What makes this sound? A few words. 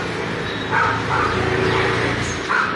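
animal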